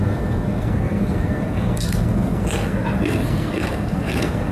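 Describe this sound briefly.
Close-up eating sounds of a person eating rice and fried egg and onion by hand: chewing.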